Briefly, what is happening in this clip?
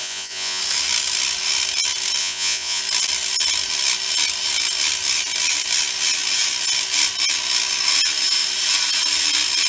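Corded handheld rotary tool running at high speed and grinding on a carburettor's metal throttle base plate by the throttle shaft.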